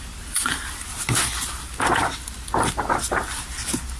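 Pages of a paperback book being leafed through by hand: a string of short, irregular paper flicks and rustles, the sharpest about half a second in and around two seconds in.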